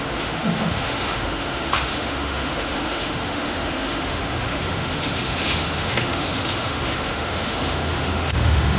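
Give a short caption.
Garden hose jet spraying and spattering on walls, a gate and leaves: a steady rain-like hiss of falling drops.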